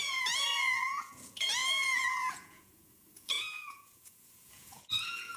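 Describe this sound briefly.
Cat meowing again and again: short, high-pitched meows, some in quick runs.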